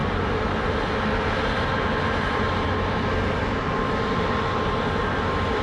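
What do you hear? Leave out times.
Steady low drone of a large heavy-lift ship's engines and deck machinery as the vessel passes close by under way, a deep rumble with a faint, even hum over it.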